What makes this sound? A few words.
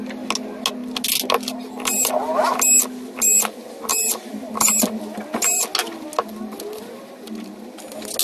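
cordless screwdriver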